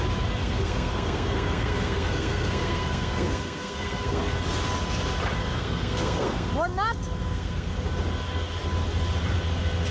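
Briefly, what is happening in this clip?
Demolition excavator working.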